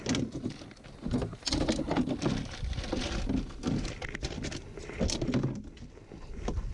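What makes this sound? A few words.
wind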